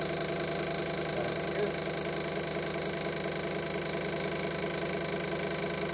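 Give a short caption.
Built-in pump of a Regeni RG260 smartphone assembly press running with a steady hum as it builds pressure.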